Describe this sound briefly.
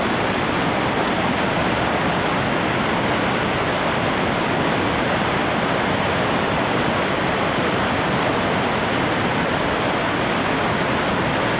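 Rushing whitewater of the Merced River at Happy Isles, a loud, steady roar of rapids and cascades.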